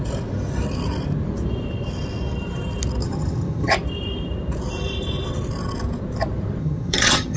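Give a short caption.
Graphite pencil scratching on paper while outlines are drawn, with a few sharp knocks.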